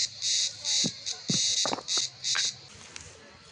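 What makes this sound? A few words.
insect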